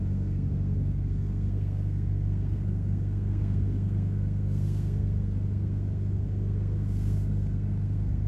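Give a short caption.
MAZ-226 bus's diesel engine running under way, heard from inside the cabin, with steady road rumble.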